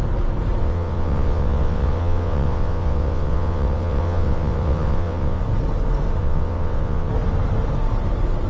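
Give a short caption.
Heavy Peterbilt 389X tow truck's diesel engine droning steadily at highway cruise, heard from inside the cab with road and tyre noise.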